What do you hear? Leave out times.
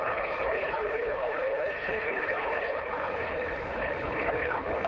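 Garbled voices of other CB operators coming through a CB radio's Uniden external speaker, thin and band-limited.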